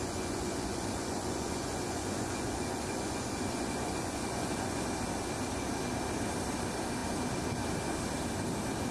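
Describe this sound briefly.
Diesel locomotive running steadily at a standstill, with a constant high whine over the engine noise.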